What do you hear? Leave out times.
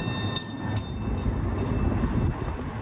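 Miniature park train's open cars rolling along the track.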